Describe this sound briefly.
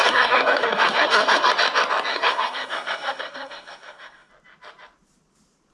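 Spirit box (S-Box) radio scanning through stations: loud, rapid, choppy static with clipped fragments of broadcast audio.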